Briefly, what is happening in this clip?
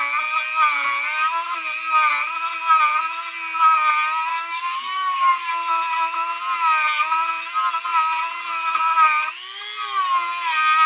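Dremel rotary tool running as its bit carves into a wooden dummy head.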